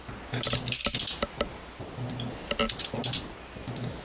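Computer keyboard keys and mouse buttons clicking in a few short, scattered clusters while a trade order is entered.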